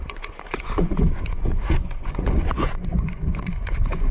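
Hands working inside a woven bamboo fish trap to take out the catch, giving irregular knocks, rattles and scrapes against the mesh, over a steady low rumble.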